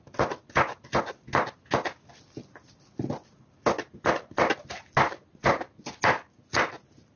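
A hand-held crinkle-cut slicer chopping down through beetroot onto a cutting board, about two sharp strikes a second. The strikes pause briefly about two seconds in and stop near the end.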